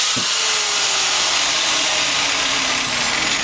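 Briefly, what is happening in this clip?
Electric angle grinder with an abrasive disc shaping monkeypod wood: a steady motor whine over a grinding hiss.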